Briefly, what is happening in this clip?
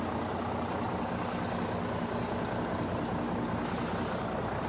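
Street traffic: the steady, loud noise of vehicles running.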